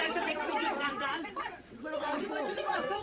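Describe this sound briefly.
Several people talking over one another at once, a jumble of overlapping voices.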